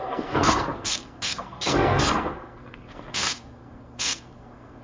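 Paint sprayer gun firing about seven short bursts of spray, pulled on and off by the trigger, onto a door.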